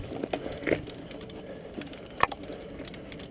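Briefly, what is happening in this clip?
Mountain bike moving over a rough dirt trail: a low rumble and rattle from the tyres and frame, with scattered sharp knocks and clicks.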